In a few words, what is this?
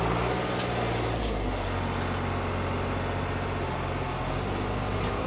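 tractor engine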